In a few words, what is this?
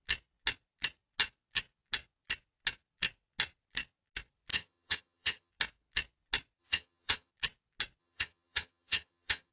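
ticking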